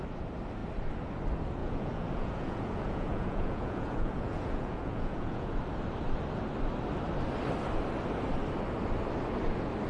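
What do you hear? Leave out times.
Wind rumbling on the microphone in uneven gusts, over the wash of small waves breaking on the beach.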